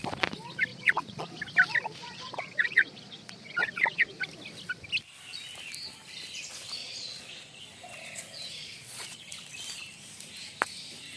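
Two-month-old Aseel chicks peeping and clucking in many short, quick calls. After a cut about halfway through it goes quieter, and near the end come two louder, drawn-out calls from a young bird.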